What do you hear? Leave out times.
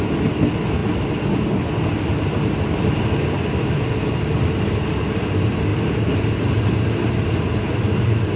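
Passenger train running, heard from inside a carriage with open windows: a steady rumble of the wheels on the rails and the carriage in motion.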